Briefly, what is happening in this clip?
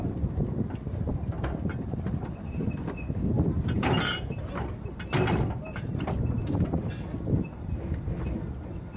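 Decauville 0-4-0 narrow-gauge steam locomotive on the move, heard from its footplate.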